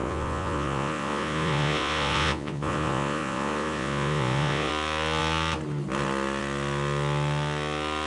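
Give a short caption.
Benelli BN 125's single-cylinder engine, breathing through a Scorpion stainless full exhaust system with Serket Taper silencer, on a rolling-road dyno.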